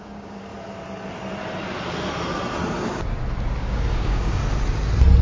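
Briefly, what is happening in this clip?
Semi-truck diesel engine rumbling heavily as the truck drives.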